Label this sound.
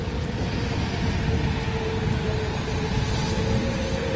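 thunder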